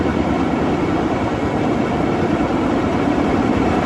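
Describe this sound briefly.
Overburden belt conveyor running: a steady mechanical rumble of belt and idler rollers with a faint whine on top.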